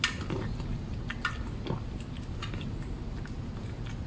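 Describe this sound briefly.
A cat eating from a plastic tray: faint, irregular chewing and smacking clicks, a few louder ones here and there, over a steady low hum.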